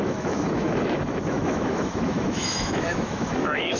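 Freight train of autorack cars rolling past with a steady, loud rumble of wheels on rail. About two and a half seconds in there is a brief high-pitched hiss.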